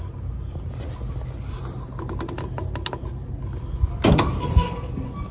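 Steel lift-gate hardware on a work truck being handled: a quick run of light metallic clicks, then a sharp metal clank a little after four seconds in with a short ring, and a smaller knock just after. A low steady hum runs underneath.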